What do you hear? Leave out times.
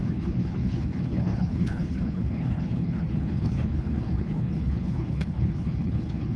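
Cabin noise of a Boeing 737-800 taxiing: a steady low rumble from its CFM56 jet engines at taxi power, heard from inside the cabin over the wing.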